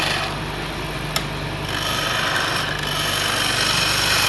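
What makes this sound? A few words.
wood lathe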